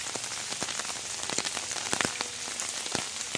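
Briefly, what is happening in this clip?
Steady rain falling on puddles, wet ground and foliage: an even wash of rain with a dense patter of close individual drop impacts.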